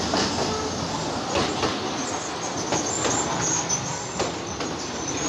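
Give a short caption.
Electric tram approaching and passing close by.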